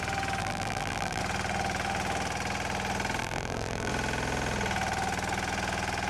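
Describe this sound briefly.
Yağmur YET-510 walk-behind motor hoe running steadily under load as its rotary tines churn through garden soil.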